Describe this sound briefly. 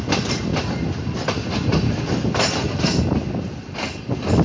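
Pakistan Railways Tezgam Express passenger coach wheels running over the track, heard from aboard the moving coach.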